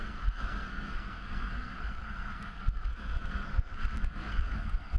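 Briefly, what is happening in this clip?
Wind and snow noise on a GoPro action camera as a snowboard carves through deep powder.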